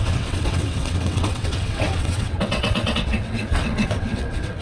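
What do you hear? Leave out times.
Stick-welding arc crackling and hissing on a fridge compressor's steel shell.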